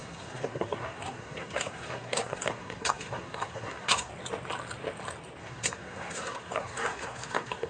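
Close-miked chewing of chicken curry and rice eaten by hand: irregular wet smacks and clicks of the mouth, with fingers squishing rice into gravy on a steel plate.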